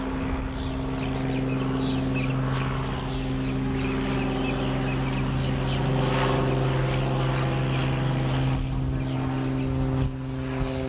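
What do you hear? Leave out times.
Steady engine drone made of several held tones.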